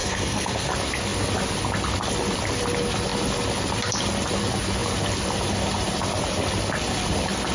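Badusha dough rounds deep-frying in oil on a low flame: a faint, steady sizzle with scattered small crackles and pops. One sharper click about four seconds in.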